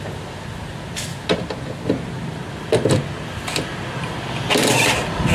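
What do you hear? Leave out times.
A few light clicks and knocks of tool on metal.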